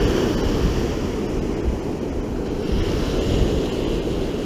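Ocean surf washing onto the beach, with wind rumbling on the microphone.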